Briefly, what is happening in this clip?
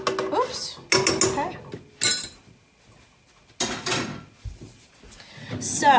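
A utensil scraping and tapping a creamy mixture out of a bowl into a metal pot.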